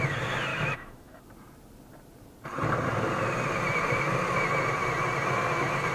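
Cordless drill driving a hole saw into the metal floor of a van. It runs for about a second, stops, then starts again just under three seconds in and runs steadily under load with a constant whine.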